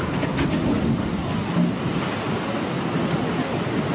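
Cargo ship's hull sliding sideways down the launch ways and smashing into the water in a sideways launch: a loud, continuous rumble mixed with the rush and splash of displaced water.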